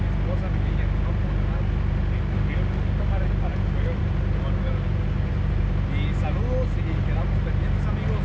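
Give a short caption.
Steady low drone of an idling diesel truck engine, unchanging throughout, with faint voices in the background.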